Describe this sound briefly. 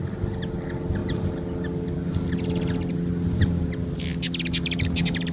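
Several hummingbirds at close range: their wings hum in steady tones that shift in pitch as birds come and go, broken by bursts of rapid, very high squeaky chatter.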